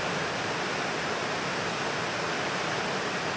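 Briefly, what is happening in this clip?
Niagara Falls.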